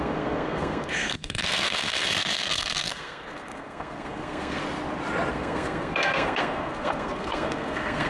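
MIG welder arc crackling for about two seconds as a nut is welded onto the broken steel chain adjuster bolt, then cutting off suddenly. A few short sharp snaps follow about six seconds in.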